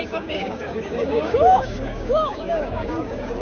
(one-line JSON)
{"title": "Ottignies-Louvain-la-Neuve, Belgique - 24 Hours bikes feast", "date": "2018-10-24 21:45:00", "description": "(en) Each year in Louvain-La-Neuve city happens a festival called the 24-hours-bikes. It’s a cycling race and a parade of folk floats. But above all, this is what is called in Belgian patois a “guindaille”. Quite simply, it's a student’s celebration and really, it’s a gigantic feast. In fact, it’s the biggest drinking establishment after the beer feast in Munich. Forty thousand students meet in aim to feast on the streets of this pedestrian city. It's a gigantic orgy encompassing drunkenness, lust and debauchery. People are pissing from the balconies and at every street corner. There’s abundance of excess. During a walk in these streets gone crazy, this is the sound of the event. It’s more or less an abnormal soundscape.\n(fr) Chaque année a lieu à Louvain-La-Neuve une festivité nommée les 24 heures vélo. Il s’agit d’une course cycliste et un défilé de chars folkloriques. Mais surtout, c’est ce qu’on appelle en patois belge une guindaille. Tout simplement, c’est une festivité étudiante.", "latitude": "50.67", "longitude": "4.61", "altitude": "115", "timezone": "Europe/Brussels"}